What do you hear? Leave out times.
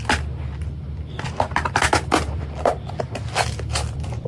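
Small plastic beads clicking and rattling as they drop into a clear plastic compartment box, with rustling and crinkling of small plastic zip bags being opened and emptied.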